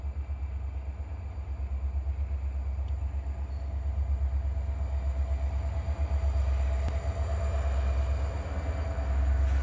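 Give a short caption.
Approaching diesel freight train led by locomotive MQT 3390: a deep, pulsing engine rumble that grows steadily louder as the locomotives draw near and start to pass.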